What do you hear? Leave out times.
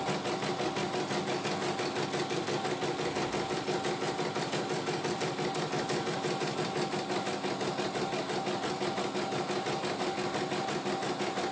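CNY E900 computerised embroidery machine stitching out a design: a fast, even needle clatter that runs without a break.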